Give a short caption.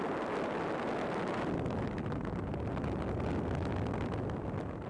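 Wind rushing over the camera microphone during a tandem paraglider flight.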